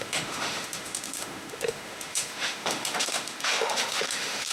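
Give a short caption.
Wood fire crackling and popping in the firebox of a Clasica Lacunza wood cook stove: many irregular sharp snaps. This much crackling is the sign that the fire has caught and is starting to burn well.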